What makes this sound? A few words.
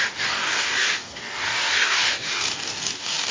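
plastic bag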